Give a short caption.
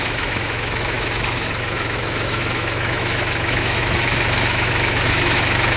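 Farm tractor's diesel engine running steadily as the tractor drives slowly, with a deep steady hum.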